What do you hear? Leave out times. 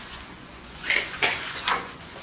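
Small plastic squeegee scraping and rubbing over smart film on glass in short, irregular strokes, with occasional sharp ticks, as the film is pressed flat and bubbles are worked out.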